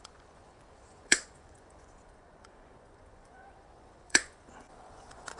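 Two sharp plastic snaps about three seconds apart, as the mounting tabs are cut off micro servos.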